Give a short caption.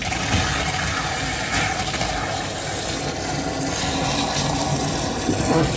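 Water running steadily from a kitchen faucet's pull-down hose with its spray head removed, splashing into the sink drain strainer. The open line is being flushed so air and debris don't foul the aerator.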